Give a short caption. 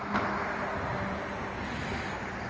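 SKD electric minibus driving slowly out of a garage and past.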